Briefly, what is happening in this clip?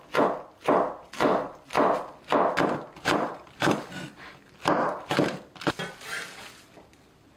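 A cleaver chopping green chili peppers on a wooden cutting board.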